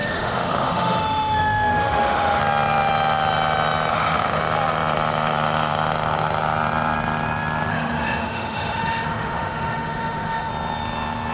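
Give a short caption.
Electric pusher-prop RC jet (Nitro Planes Falcon 25 EP, with a Medusa brushless in-runner motor spinning an APC 6.5×5 prop) whining overhead at high speed. Its pitch and loudness rise and fall as it makes several fast passes.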